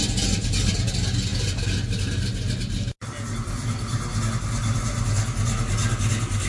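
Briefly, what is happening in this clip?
Vehicle engine running steadily with a low, even tone, with voices in the background.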